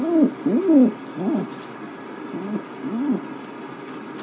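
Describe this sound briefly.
White pet dove cooing.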